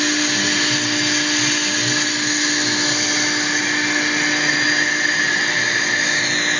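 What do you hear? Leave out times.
MultiCam 1000 series CNC router with its 4 HP Perske spindle running and cutting through sheet material: a loud, steady, unchanging whine and hiss of the spindle and bit at speed.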